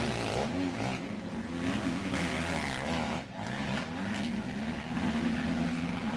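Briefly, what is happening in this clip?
Motocross motorcycle engines revving up and easing off over and over as the bikes accelerate out of corners and through mud, with several engines overlapping.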